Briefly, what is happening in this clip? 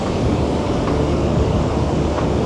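Steady rushing of water spilling over a low weir, an even, constant noise.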